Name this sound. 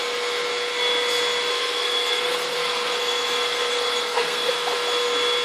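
vacuum cleaner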